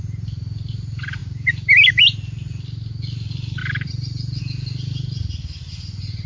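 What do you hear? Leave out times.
Red-whiskered bulbul singing short, loud whistled phrases.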